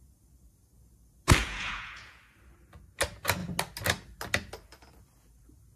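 Unsuppressed Norinco .22 LR rifle firing one subsonic SK Standard Plus round: a single sharp shot that rings on in the range for about a second. About a second and a half later the bolt is worked, a quick run of metallic clicks.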